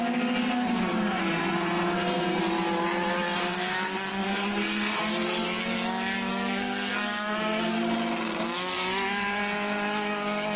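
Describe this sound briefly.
Racing VW Gol hatchbacks running hard past on track, their engines revving up and dropping back through gear changes. Several engines overlap and rise and fall in pitch throughout.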